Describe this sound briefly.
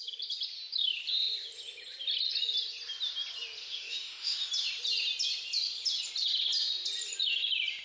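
Many birds chirping and singing at once: a dense, unbroken chorus of rapid, high, overlapping notes and trills.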